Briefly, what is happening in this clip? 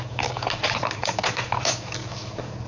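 Scissors cutting open a plastic Smarties sharing bag, the wrapper crinkling and snipping in quick, irregular crackles.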